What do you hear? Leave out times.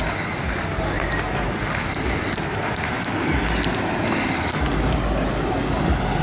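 A lowrider sedan rolling slowly closer, its engine and tyre noise growing gradually louder. Wind rumbles on the microphone in stretches, and there are a few light ticks.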